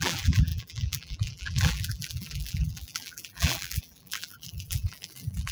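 Burning dry brush and twigs crackling, with irregular sharp pops and a few louder cracks, over a low rumble.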